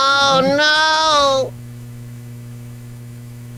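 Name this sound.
voice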